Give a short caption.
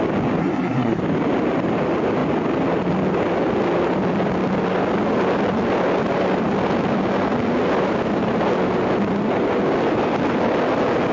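Electric motor and propeller of a ParkZone T-28 radio-controlled model plane running steadily in flight, with a slightly wavering hum, under heavy wind noise on the microphone.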